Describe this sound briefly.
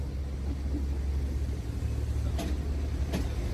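Network Rail Windhoff multi-purpose vehicle (MPV) diesel unit pulling out and passing.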